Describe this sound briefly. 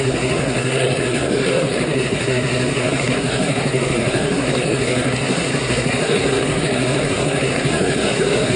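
Wood-Mizer LT15 bandsaw mill's gas engine running steadily at a constant speed as the sawhead travels along a cedar log.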